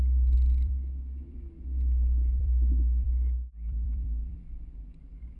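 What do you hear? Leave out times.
Mercedes-Benz G320 engine running at low speed during slow rock crawling, with a deep rumble that swells and eases several times. Occasional short clicks and knocks sound over it.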